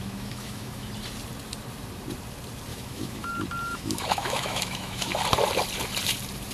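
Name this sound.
water splashing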